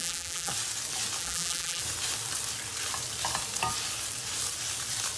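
Minced beef, onions and tomato paste sizzling in a frying pan while a wooden spoon stirs and scrapes through them, with a few short scrapes against the pan about three to four seconds in and near the end. The tomato paste is being fried until it starts to stick to the bottom of the pan.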